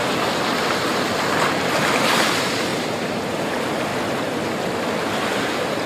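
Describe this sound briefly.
Small waves breaking and washing up a sandy, rocky shore.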